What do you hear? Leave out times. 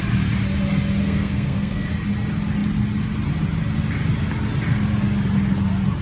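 A steady low engine hum, with outdoor background noise.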